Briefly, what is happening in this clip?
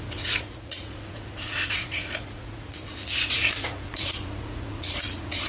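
Vegetable peeler blade scraping the skin off a raw sweet potato in a quick series of short strokes, faint and irregular.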